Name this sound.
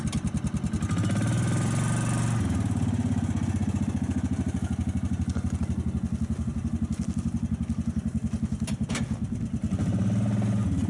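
utility vehicle engine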